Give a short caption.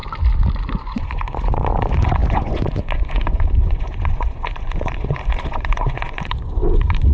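Surf washing over a rocky reef shore, with wind on the microphone.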